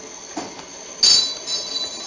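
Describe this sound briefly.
Cutex TC-38A knit tape cutter running steadily with a high whine as its rotary knife slits tubular knit fabric into tape and winds it onto the roller.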